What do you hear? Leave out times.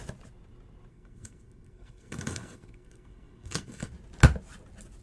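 A cardboard case of boxes being opened and handled.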